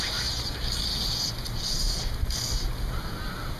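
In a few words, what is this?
fly line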